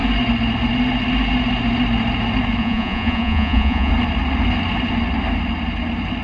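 Dirt track race car's engine idling steadily as the car creeps along, heard from inside the cockpit, fading out near the end.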